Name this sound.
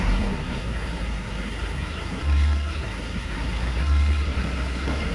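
truck engine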